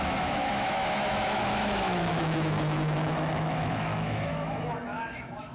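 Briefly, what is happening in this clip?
Turbocharged Buick Grand National V6 at full throttle on a drag-strip pass, very loud as it goes by close, its pitch dropping as it passes.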